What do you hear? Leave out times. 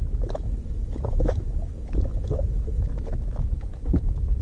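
Wind rumbling on the microphone over knocks, thumps and scrapes against a plastic fishing kayak as the angler stands and works a landing net to land a bass.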